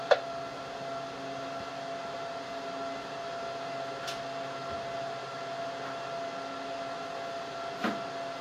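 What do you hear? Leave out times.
Steady hum with a faint constant whine and hiss on a quiet amateur radio channel.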